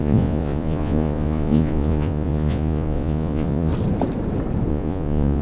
berlin, plänterwald: spreeufer - the city, the country & me: icebreaker
icebreaker opens a ship channel through the ice
the city, the country & me: february 12, 2012